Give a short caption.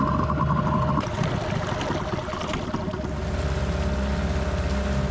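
Small outboard motor on an inflatable dinghy running steadily under way, with water rushing past the hull; the engine note shifts slightly a couple of times.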